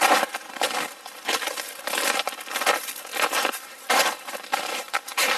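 Walking through dry brush: leaves and twigs crunching and rustling in irregular bursts, about two a second.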